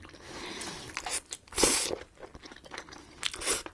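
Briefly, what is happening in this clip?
Close-miked chewing of a crisp lettuce wrap filled with pork belly.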